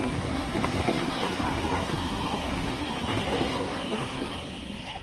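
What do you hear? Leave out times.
Queensland Rail Tilt Train passing over a level crossing.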